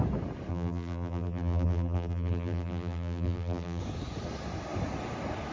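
Small waves breaking and washing up a sandy beach, with wind buffeting the microphone in gusts, strongest right at the start and again about one and a half seconds in.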